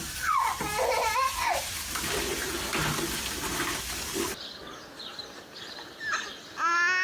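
Water splashing in a plastic kiddie pool as a German Shepherd steps into it, under a steady wash of water noise, with a small child's short vocal sounds early on. About two seconds before the end a baby starts laughing, a rising high-pitched squeal.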